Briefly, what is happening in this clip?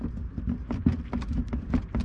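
Scattered clicks, knocks and scrapes of a screwdriver and fingers working the screws and clips of a Toyota Highlander's plastic underbody trim panel, over a low steady rumble.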